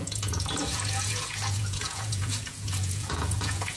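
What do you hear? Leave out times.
Whole spices (cumin seeds, bay leaf and cinnamon) sizzling and crackling in hot oil, with a spatula scraping and stirring across the metal pan bottom: a spice tempering (tadka) being fried.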